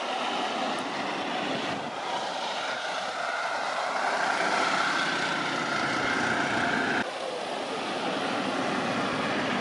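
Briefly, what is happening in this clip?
Boeing 787 airliner's jet engines running at taxi power as it turns and lines up on the runway: a steady roar with a whine, changing suddenly in tone a couple of times.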